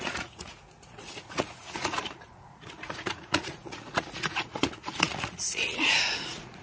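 Cardboard box flaps and plastic packaging rustling and crinkling as a spray-mop box and its parts are handled, with irregular light clicks and knocks. There is a short louder crinkle near the end.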